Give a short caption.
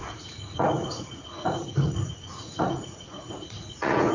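Handling noise of a hatchery net being lifted from a catfish incubation tank.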